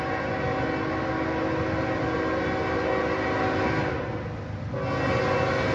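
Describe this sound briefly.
Approaching locomotive's multi-chime air horn sounding a long, held chord.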